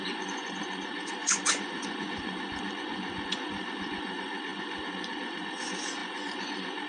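Steady low room hum, with two quick sharp clicks about one and a half seconds in as cooked snail shells are handled and eaten over the bowl, a small tick later, and a short soft hiss near the end.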